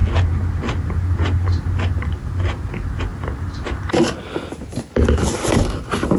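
Close, quiet chewing of a bitten chocolate-covered wafer KitKat, with small crunches. From about four seconds in come a few louder crackles and knocks, the loudest just after five seconds.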